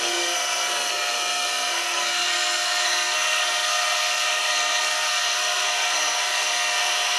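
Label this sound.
milling machine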